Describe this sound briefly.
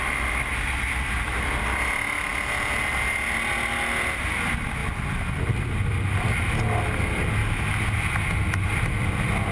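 BMW E46 M3's straight-six engine pulling hard at speed, its pitch climbing and dropping back several times through gear changes, under heavy wind and road noise.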